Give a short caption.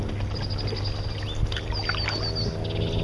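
Canoe paddle strokes dipping and splashing in calm water, with small birds singing and chirping again and again.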